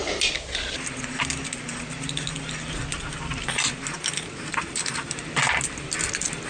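Black iron pipe fittings clinking and knocking against each other and the workbench as they are handled and set down: a few separate metallic clinks, the loudest about three and a half and five and a half seconds in.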